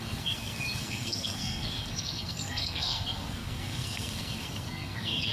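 Songbirds chirping and calling: many short high chirps and a quick trill, over a low steady rumble.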